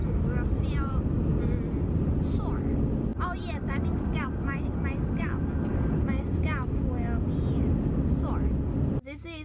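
Road and engine noise inside a moving car's cabin: a loud, steady low rumble that cuts off suddenly about eight and a half seconds in.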